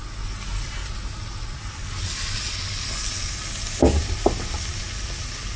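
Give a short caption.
Pancake batter sizzling in hot fat in a frying pan.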